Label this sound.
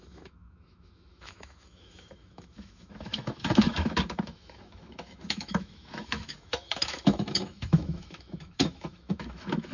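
water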